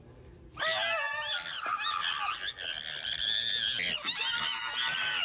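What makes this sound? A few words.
scream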